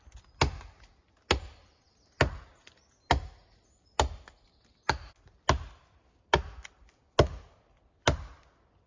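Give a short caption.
A polished flint axe head on an ash haft chopping into a standing tree trunk.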